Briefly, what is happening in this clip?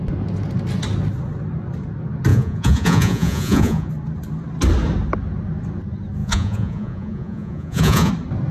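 Food-handling noises: sharp knocks and scrapes on a work surface and aluminium foil crinkling, over a steady low hum.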